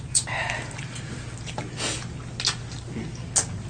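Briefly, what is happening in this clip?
People eating seafood-boil crab legs and shrimp with their hands: scattered short wet smacks and clicks of chewing and picking at the food, over a steady low hum.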